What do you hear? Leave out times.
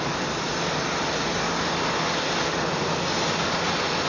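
Rolls-Royce Trent 1000 turbofans of a Boeing 787-8 at taxi power: a steady jet rush with a low hum and a faint high whine.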